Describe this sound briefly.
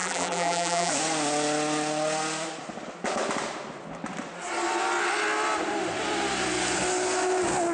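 Two race cars at full throttle on a hill-climb course, one after the other.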